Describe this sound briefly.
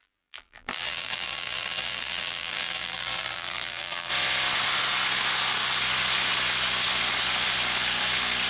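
Ryobi P239 brushless 18-volt impact driver hammering in reverse to back a 4.5-inch lag screw out of a wood stump.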